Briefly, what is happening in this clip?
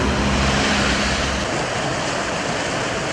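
Steady splashing of small fountain jets.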